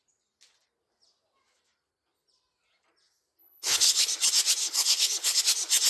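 Land Rover 12J 2.5-litre diesel engine cranked over by its starter motor with the fuel cut off, for a compression test. It starts suddenly about three and a half seconds in as a loud, fast, even rhythm of about five pulses a second.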